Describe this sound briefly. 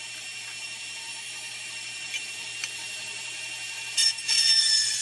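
Mini bandsaw running with a steady whine as its blade saws into silverware handles, rough-cutting the pegs.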